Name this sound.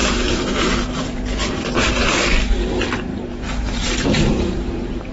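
plastic bag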